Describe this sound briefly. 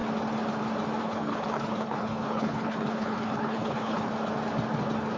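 A locomotive standing under power, giving a steady low hum over a constant hiss, with no wheels rolling.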